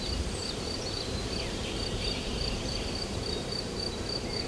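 A cricket chirping steadily, about three short high chirps a second, over a low outdoor background with a few faint bird calls.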